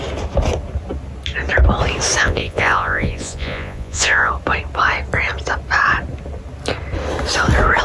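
Close-miked mouth sounds of licking and sucking on a frozen Creamsicle ice pop: soft wet slurps, smacks and lip clicks in short irregular runs.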